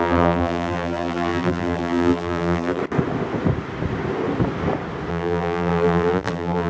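Lamborghini Huracán's V10 engine running at low speed and idling, with wind buffeting the microphone.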